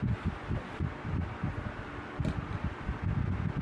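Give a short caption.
Electric fan running, its air stream giving uneven low rumbling pulses.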